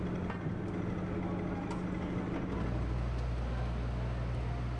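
Steady low machinery hum aboard a ship, with a few faint clicks. The hum changes to a deeper pitch about three seconds in.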